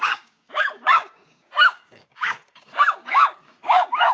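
Miniature schnauzers barking: about ten short, sharp barks in quick succession, often in pairs.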